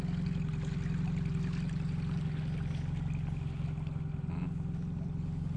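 Boat's outboard motor running steadily at low trolling speed, an even low drone.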